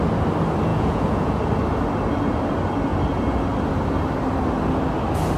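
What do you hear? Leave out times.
MTR East Rail Line train rolling alongside the platform behind the platform screen doors: a steady rumble with a faint motor hum.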